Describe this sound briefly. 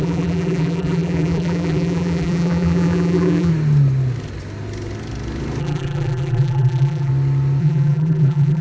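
Lada Niva engine pulling steadily while driving through snow.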